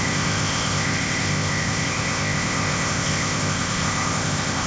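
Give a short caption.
Cub Cadet garden tractor engine running steadily.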